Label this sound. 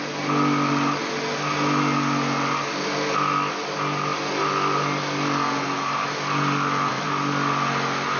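jigsaw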